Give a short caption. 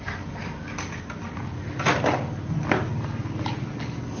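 Plastic toy cookware and utensils being handled: scattered light clicks and knocks.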